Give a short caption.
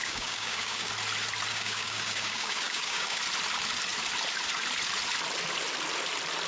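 Small mountain stream trickling and splashing down a rocky channel, a steady rush of water.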